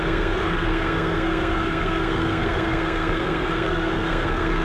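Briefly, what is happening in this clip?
Kid kart's small two-stroke engine running very loud and close up, holding one steady pitch with no rise or fall.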